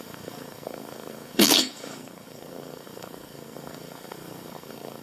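A tabby cat purring faintly, broken once, about a second in, by a short loud sound.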